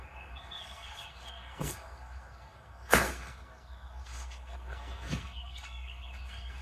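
Shovel strokes in loose earth: three short scraping swishes, the loudest about three seconds in, over a low steady hum, with small birds chirping faintly.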